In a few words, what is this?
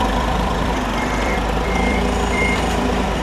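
machine hum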